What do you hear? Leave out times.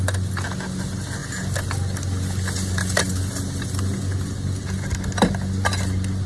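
Scattered light clicks and metallic rattles from a First Gear die-cast front-loader garbage truck model as its lift arm and toy can are worked by hand, a few clicks much louder than the rest, over a low steady hum.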